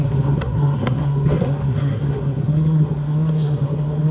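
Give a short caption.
Jeep Wrangler Unlimited Rubicon engine running at low crawling speed on a rocky trail, heard from inside the cab.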